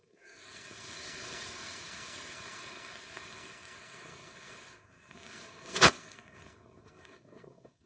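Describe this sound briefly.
Wool blankets rustling and brushing against the phone's microphone as it pushes in under them.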